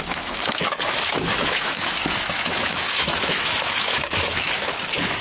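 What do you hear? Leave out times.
Roofing shovels prying old asphalt shingles off a roof: a dense, continuous scraping and crackling with many small sharp clicks as the shingles tear loose.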